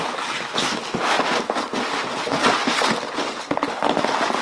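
Cardboard shipping box being pulled open by hand: irregular crackling and scraping of the flaps and packing tape, with packing peanuts rustling inside.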